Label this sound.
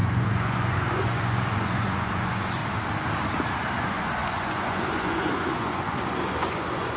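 wolf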